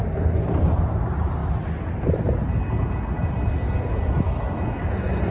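Steady low rumble of passing road traffic and wind on the microphone. About halfway through, a railroad crossing's warning bell starts ringing as the crossing signals activate for an approaching train.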